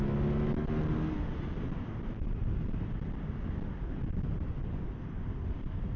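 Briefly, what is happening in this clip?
Suzuki SV650S V-twin engine revving up under hard acceleration.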